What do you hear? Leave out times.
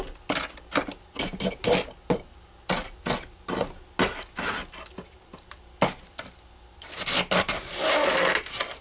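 Metal spoon scraping and chipping thick frost buildup inside a mini fridge's freezer.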